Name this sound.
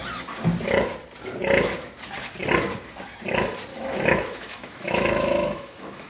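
pig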